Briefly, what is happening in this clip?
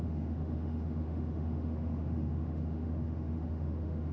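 Jet airliner cabin noise in flight, heard from a window seat over the wing: a steady, loud drone of the engines and rushing air, strongest in a deep low hum.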